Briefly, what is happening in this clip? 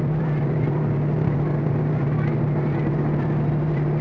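Steady low drone of trains at a station platform, a constant hum with overtones, while an electric commuter train pulls in alongside.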